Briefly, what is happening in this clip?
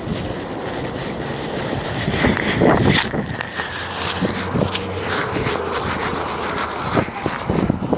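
Handling noise from a covered, carried camera: irregular rubbing, scraping and knocks on the microphone, with footsteps.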